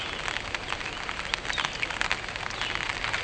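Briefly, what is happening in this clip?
Rain pattering steadily on the water, a dense scatter of small drop ticks.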